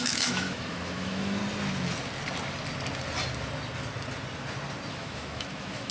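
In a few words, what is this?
ice cup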